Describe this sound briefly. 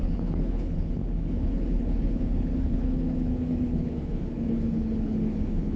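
Interior of an Alexander Dennis Enviro 200 MMC single-deck bus on the move: the diesel engine and driveline drone steadily over road and tyre rumble. The pitch of the drone rises and falls a few times as the bus speeds up and slows.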